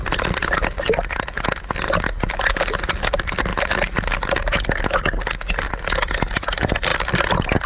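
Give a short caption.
Sea water sloshing and splashing around a camera held half-submerged at the surface, a dense steady crackle with gurgling.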